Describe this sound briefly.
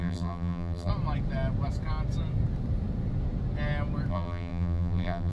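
Steady low rumble of a semi-truck's engine and road noise heard inside the cab while driving, under a man's voice talking on and off.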